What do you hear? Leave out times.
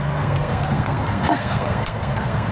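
A motor vehicle running nearby.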